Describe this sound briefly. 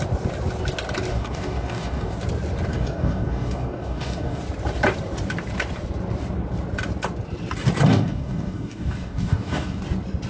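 Plastic bag of rice rustling and crinkling as it is handled, over a steady low rumble.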